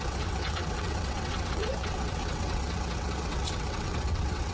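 A few faint metallic clicks as a locking wheel bolt is threaded by hand into an alloy wheel's bolt hole, over a steady low rumble.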